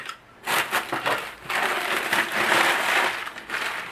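Plastic courier mailer bag being crumpled and handled in the hands, a continuous crinkling with a short click at the very start.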